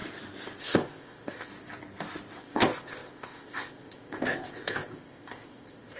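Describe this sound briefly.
Hands mixing flour and water into roti dough: soft rubbing and scraping with scattered light taps at irregular intervals.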